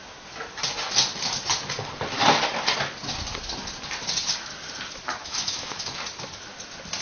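Shiba Inu puppy's claws clicking and scrabbling on a laminate floor as it runs about. The quick clicks come in faint, irregular flurries starting about half a second in.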